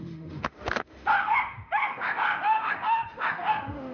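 An angry dog barking over and over, starting about a second in, just after two sharp knocks.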